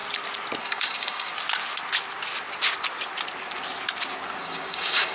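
Steps on wet, muddy, slushy ground: scattered sharp clicks and squelches at uneven intervals, the sharpest a little after one second and just before two seconds.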